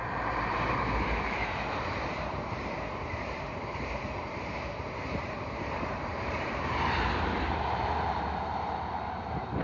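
InterCity 125 High Speed Train, diesel Class 43 power cars with Mark 3 coaches, passing through the station at speed. The engine and wheel noise rises as the leading power car arrives, holds as a steady rush while the coaches go by, and surges again about two-thirds of the way through as the rear power car passes. Near the end, gusts of slipstream buffet the microphone.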